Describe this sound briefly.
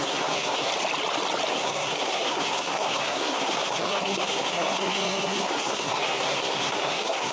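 Shallow rocky stream flowing steadily, water trickling and babbling over stones.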